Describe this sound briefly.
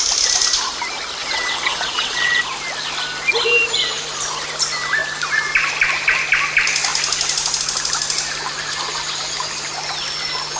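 Rainforest ambience: many birds chirping and trilling throughout, overlapping, with a few short bursts of high buzzing.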